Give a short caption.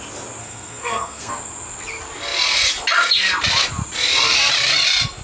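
Eclectus parrots calling while mating.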